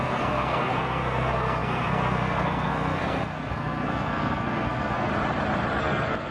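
Boeing 737-800's jet engines running on the ground, a loud steady rushing noise over a low hum, dropping slightly in level about halfway through.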